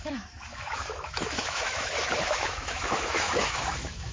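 Hands splashing and churning through shallow, grassy floodwater while grabbing for a fish, in irregular splashes, with one sharper splash about three and a half seconds in.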